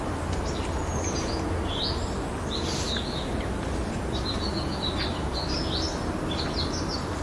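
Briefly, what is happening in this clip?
Small birds chirping: a string of short, quick rising and falling chirps, over a steady background rumble and hiss.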